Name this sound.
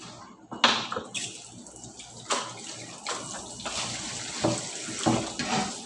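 sink tap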